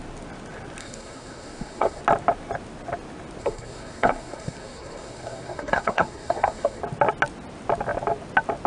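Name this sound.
clicking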